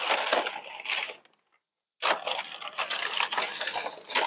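Crumpled paper crinkling and rustling as a glass dish lid is unwrapped from packing paper inside a paper bag, in two stretches with a short pause between.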